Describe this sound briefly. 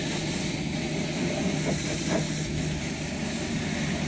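Pressure-washer jet spraying a truck's tyre and plastic wheel-well liner: a steady hiss of water with spatter.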